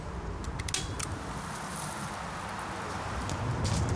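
Low background rumble with two sharp clicks about a second in, a quarter second apart, the first much louder.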